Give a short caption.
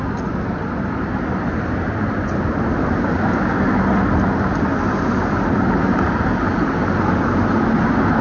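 City traffic ambience.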